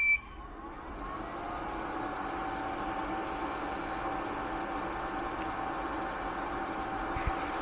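TOPBULL 2000 W pure sine wave inverter powering up: a single high beep lasting under a second, then its two cooling fans spinning up over a couple of seconds and running steadily at full speed.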